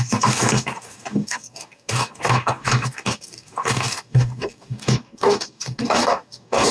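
Foil trading-card packs crinkling and rustling as they are grabbed out of a Topps Chrome box and stacked, in quick irregular bursts.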